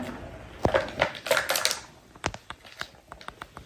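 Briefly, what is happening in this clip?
Balls clattering and rolling in the tracks of a plastic tiered cat toy tower as kittens bat at them with their paws. The sound comes as three bursts of rattling clicks, with scattered single taps in between.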